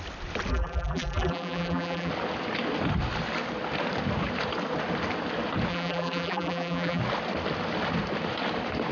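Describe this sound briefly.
Wind buffeting the microphone and water lapping, with scattered small knocks and clicks.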